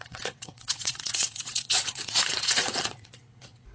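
A hockey trading-card pack wrapper being torn open and crinkled by hand: a run of crackling and tearing noises, loudest about two to three seconds in, dying away near the end.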